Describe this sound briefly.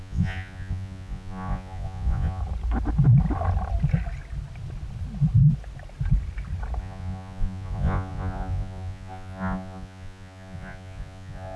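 Muffled underwater sound from a camera housing mounted on a speargun: a steady low rumble of water moving past.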